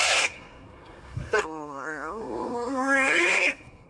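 A loud, animal-like vocal call: a short sharp cry right at the start, then about a second later a long wavering call lasting about two seconds that rises in pitch near its end.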